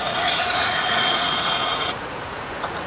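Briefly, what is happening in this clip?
Spring-steel knife blade being honed by hand on a wet Norton whetstone, with steel scraping across the stone in repeated strokes.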